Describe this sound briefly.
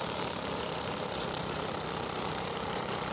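Engines of a group of small motorcycles and mini bikes running as they pull away and ride in a pack, the engine pitch shifting as the bikes change speed.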